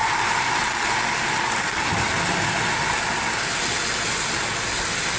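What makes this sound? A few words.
frying food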